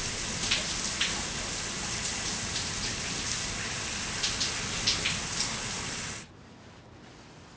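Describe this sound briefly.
Shower running: water spraying from an overhead shower head onto a person, a steady hiss with scattered small splashes.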